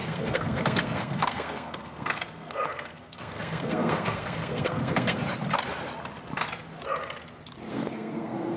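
A moving pickup truck with rattling road noise and frequent, irregular knocks and clatter.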